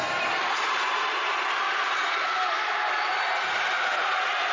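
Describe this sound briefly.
Futsal match in a reverberant sports hall: players and spectators calling out over a steady hall din, with the ball being kicked and bouncing on the hard court floor.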